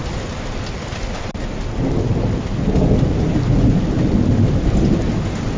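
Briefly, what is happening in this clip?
Steady heavy rain hissing.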